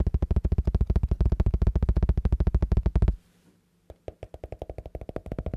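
Rapid, even fingertip tapping on the rubber face of a table tennis paddle, which stops about three seconds in. After a short pause, fingertip tapping on a hardcover book starts lightly and grows heavier near the end.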